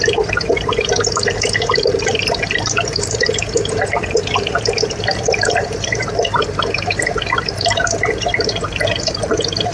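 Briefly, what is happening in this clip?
Water trickling and bubbling in an aquarium tank: a steady, dense run of small drips and plops.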